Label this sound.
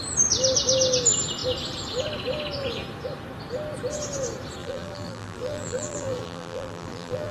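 birds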